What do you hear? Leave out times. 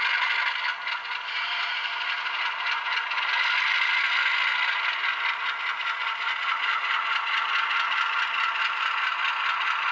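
Alco 244 diesel engine sound from a LokSound Select sound decoder, played through the small speaker of a model NSWGR 48 class locomotive as it accelerates.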